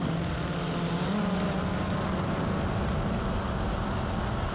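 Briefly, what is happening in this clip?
Drone's electric motors and propellers buzzing steadily in flight, heard up close from its onboard camera.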